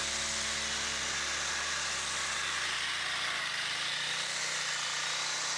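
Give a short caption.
ATV engine running steadily under way, mixed with ride and wind noise.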